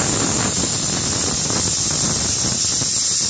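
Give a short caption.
A steady, even hiss.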